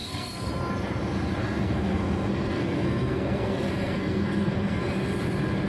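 Double-stack intermodal well cars of a Union Pacific freight train rolling past close by: a loud, steady rumble of steel wheels on the rails, with faint steady high tones riding over it.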